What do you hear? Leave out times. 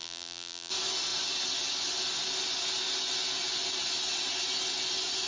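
Band sawmill running, its blade cutting through a log: a steady machine hum with a loud hiss from the cut, changing in tone a few times.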